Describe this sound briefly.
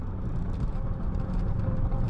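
Car driving at speed, recorded by its dash cam.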